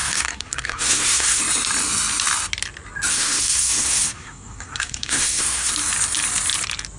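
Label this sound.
spray paint can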